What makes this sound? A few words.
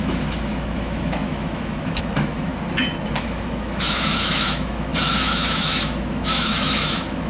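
spray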